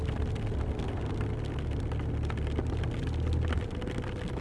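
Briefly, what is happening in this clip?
BMW touring motorcycle riding on a wet road in heavy rain: a steady low engine hum under wind and tyre noise, with raindrops spattering against the microphone.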